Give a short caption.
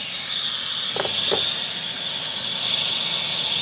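Hand brazing torch burning with a steady high-pitched hiss while it is played over the copper tubing at a refrigerator compressor to heat the joint before brazing.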